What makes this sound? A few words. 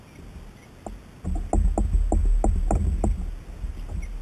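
water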